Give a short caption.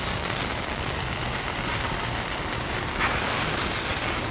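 A smashed ground-beef patty sizzling steadily on a hot Blackstone steel griddle, the fat frying around its edges.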